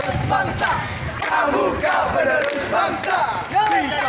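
A group of young men shouting a scout yel-yel, a rhythmic group cheer, loudly in chorus, with hand claps.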